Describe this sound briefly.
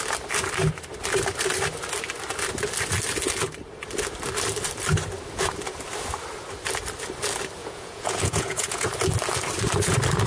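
Irregular taps and scuffs over a faint steady buzzing hum.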